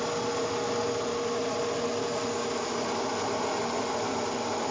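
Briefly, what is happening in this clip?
YDN-85 plastic film recycling and pelletizing line running steadily: a constant machine noise from its motors and blower, with a held hum through it.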